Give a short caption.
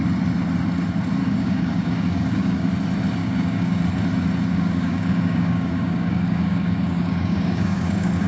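Combine harvester's engine running steadily while harvesting rice: a continuous low hum with no change in pitch.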